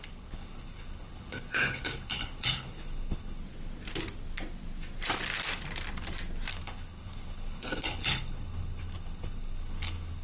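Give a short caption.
Metal spoon scooping a meat and vegetable mixture out of a bowl, clinking and scraping against the bowl in irregular strokes, as the food is spooned and spread onto parchment paper.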